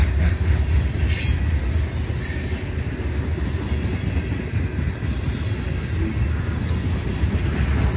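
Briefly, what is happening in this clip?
Freight train of hopper cars rolling past: a steady low rolling noise of steel wheels on rail.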